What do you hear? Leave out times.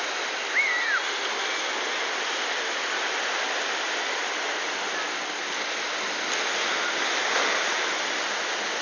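Black Sea surf breaking and washing over a pebble beach: a steady rushing wash of water.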